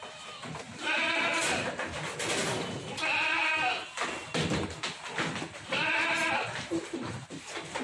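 Goat bleating three times, each a long wavering call of under a second, a couple of seconds apart.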